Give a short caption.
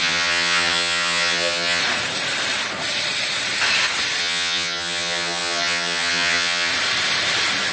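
MultiPro LCM 2500 laser cutting machine cutting sheet steel: a steady, loud hiss of assist gas jetting from the cutting nozzle.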